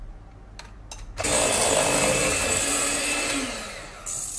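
Electric hand mixer switched on about a second in, its beaters running through a thick mixture of cottage cheese and egg yolks in a bowl. Its pitch sags a little near the end, with a brief louder stretch, before it switches off.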